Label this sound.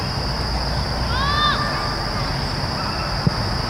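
soccer ball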